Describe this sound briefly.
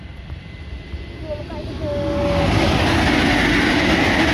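A JR electric commuter train passing close by at speed.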